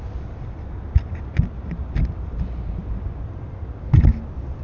Cine Ópera, Col. San Rafael - Interior Cine Ópera
Grabación realizada al interior de la nave principal del legendario Cine Ópera, actualmente abandonado. El objetivo era registrar ecos de la memoria sonora del lugar, capturar el "silencio" y la resonancia de sonidos del exterior. Se logran escuchar pasos explorando el impresionante lugar, ya vacío de butacas o vestigios de lo que llegó a ser. Al final del track las campanas de la iglesia de San Cosme y Damián se hacen presentes señalando la hora, así como el tronido del cielo anunciando posible lluvia.